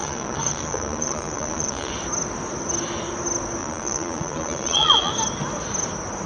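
Insects chirping steadily in an even pulsing rhythm over a low background hiss, with a short high whistle and a brief shout about five seconds in.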